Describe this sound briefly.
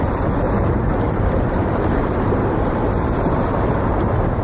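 Steady rushing noise of wind buffeting the microphone over choppy river water beside the boat, with no distinct events.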